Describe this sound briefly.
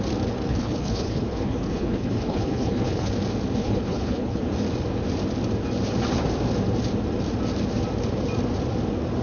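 Gale-force wind buffeting the camera microphone as a constant low rumble, with rough sea surging and spraying against a harbour wall.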